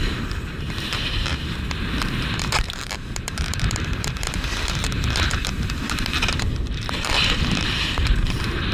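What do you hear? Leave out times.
Skis scraping and sliding over snow, with a low rumble of wind buffeting the microphone and a run of small clicks and crackles.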